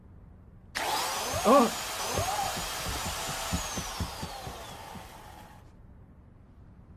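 Chainsaw engine starting abruptly about half a second in and running with a high whine, then winding down and cutting out a couple of seconds before the end. A short cry rises over it about one and a half seconds in.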